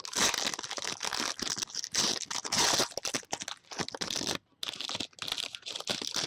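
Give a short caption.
A trading-card pack wrapper being torn open and crinkled by hand.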